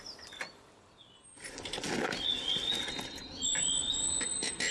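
Birds chirping in short, repeated high whistled notes. A rustling noise swells about two seconds in, with a few scattered clicks.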